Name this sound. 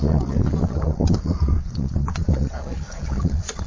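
wind and water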